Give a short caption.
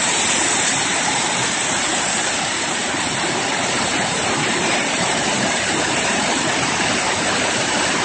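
Waterfall running at full spring snowmelt flow: a loud, steady rush of churning whitewater.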